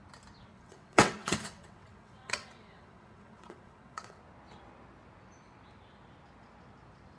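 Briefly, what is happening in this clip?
Metal stunt scooter being slammed and forced against concrete while the rider strains the handlebar to bend and snap it: scattered sharp clanks and knocks.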